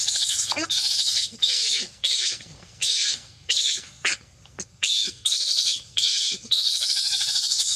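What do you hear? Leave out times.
Baby monkey crying.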